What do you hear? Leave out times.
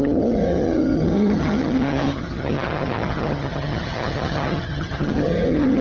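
Off-road dirt bike engine revving hard under load, its pitch swinging up and down as the throttle is worked over rough ground.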